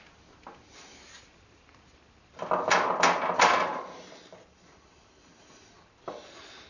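Thin sheet steel being shifted and flexed against a metal bench while it is positioned in a hand louver tool: a scraping rattle about two and a half seconds in lasting about a second, then a single light knock later.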